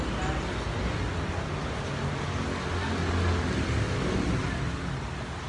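Steady low rumble of outdoor background noise, swelling a little around the middle, with the character of road traffic.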